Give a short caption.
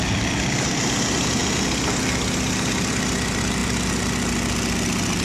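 Boeing Stearman biplane's radial engine and propeller running steadily in cruise flight, heard from the open cockpit with heavy wind noise over it.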